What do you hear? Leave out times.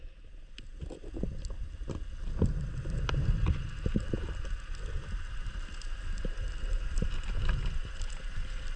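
Underwater sound of a diver finning over the seabed: a low water rumble with scattered small clicks.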